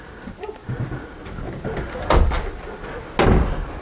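Interior door being opened by hand, with two loud knocks a little over a second apart and some smaller clicks.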